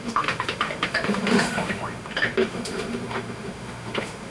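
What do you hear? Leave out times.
Close-up eating sounds: irregular small clicks and smacks of chewing and of utensils against a bowl, a few sharper knocks among them, over a low steady hum.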